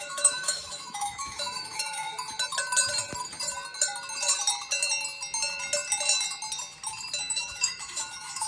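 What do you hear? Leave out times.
Several cowbells on grazing cows clanking and ringing irregularly, many overlapping tones.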